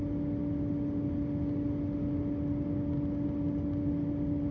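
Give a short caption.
Airbus A319 cabin noise in flight: a steady rush of air with a steady humming engine drone.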